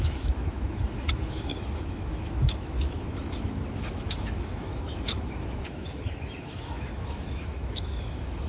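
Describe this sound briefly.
A car passing on the street.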